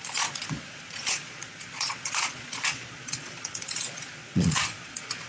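Plastic Rubik's Cube being twisted rapidly to scramble it, its layers clicking and clacking at an irregular pace. A louder knock comes about four and a half seconds in.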